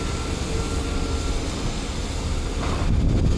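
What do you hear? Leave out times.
Volvo tracked excavator working on a brick building, its diesel engine and hydraulics running steadily while bricks and rubble crash down from its bucket.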